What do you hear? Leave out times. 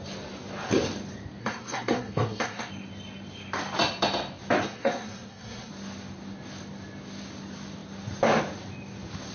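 Plastic broom scrubbing and sweeping a wet tiled floor: scattered brush strokes and knocks of the broom head and handle, in clusters with pauses between, over a steady low hum.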